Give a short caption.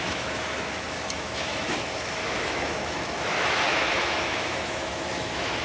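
Band saw and drive machinery of an automatic rebar sawing line running.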